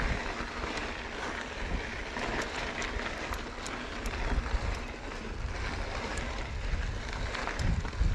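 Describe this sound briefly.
Wind buffeting the microphone over the noise of mountain-bike tyres rolling on a rocky dirt trail, with scattered small clicks and rattles from the bike.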